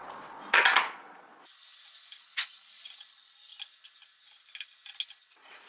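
Hand-handling noise as a wire hose clamp and a ribbed rubber intake hose are worked onto the metal inlet of an oil bath air filter: a loud scrape about half a second in, then scattered light metallic clicks and clinks.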